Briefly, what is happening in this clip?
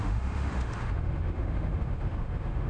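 Car engine and road noise heard from inside the cabin as the car pulls away from a stop and accelerates onto the freeway.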